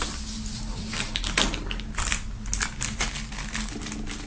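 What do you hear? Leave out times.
Plastic shrink-wrap on a CD jewel case being slit with a knife and peeled off, crinkling with many irregular sharp crackles and clicks.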